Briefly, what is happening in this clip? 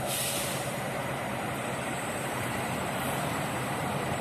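Diesel-electric locomotive running as it shunts a train of ballast hopper wagons.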